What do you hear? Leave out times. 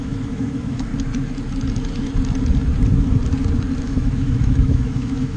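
Backyard ride-on scale train running along its track: a steady low rumble of wheels on rail with a steady hum.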